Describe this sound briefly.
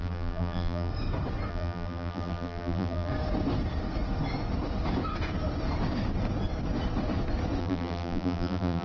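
Electric train running, heard from inside the passenger car: a steady low rumble with a faint whine that slowly rises in pitch and a few scattered clicks.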